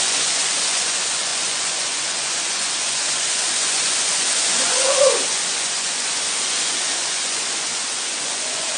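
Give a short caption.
Heavy rain with hail pouring down on the street and surfaces as a steady hiss, slowly easing.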